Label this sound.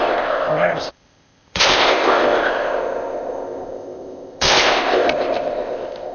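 rifle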